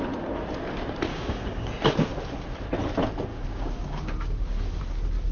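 Low rumble and hum inside a Shanghai maglev train carriage standing at the platform as passengers board, with a few faint voices and knocks. The rumble grows louder about two-thirds of the way through.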